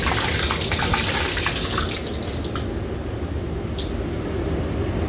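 Eggs deep-frying in hot oil in a wok, held in a wire-mesh strainer: a steady sizzle that is loudest for the first two seconds and then eases off.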